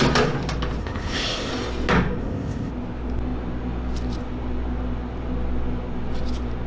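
Metal baking tray scraping and clattering as it slides onto an oven rack, with a sharp knock about one and a half seconds in. After that, a steady low hum with a few faint clicks.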